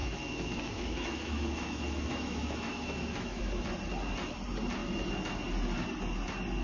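Aircraft engines running steadily: a low rumble with a thin, steady high whine over it.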